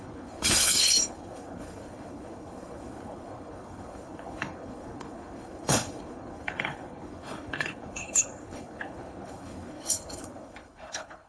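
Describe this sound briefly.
Hammer blows on steel at an anvil while a hot saw-blade batarang is stamped with a maker's mark.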